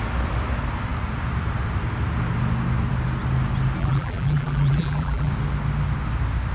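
Steady outdoor background noise: an even hiss with a low hum underneath.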